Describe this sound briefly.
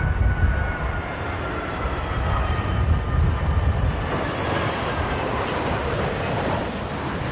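Air New Zealand Boeing 787-9 on short final, its Rolls-Royce Trent 1000 jet engines passing low with a whine that slowly falls in pitch as the plane goes by. Beneath it is a heavy, uneven low rumble of gusty crosswind buffeting the microphone.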